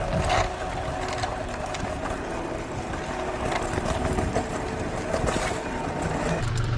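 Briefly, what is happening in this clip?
Mountain bike tyres rolling over loose gravel, a steady crunching with frequent small clicks and rattles from the bike.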